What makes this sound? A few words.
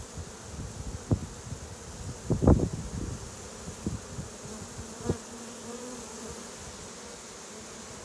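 bee swarm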